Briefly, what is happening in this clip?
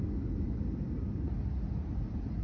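Airbus A319 cabin noise heard from a passenger seat: a steady low rumble of the engines and airflow.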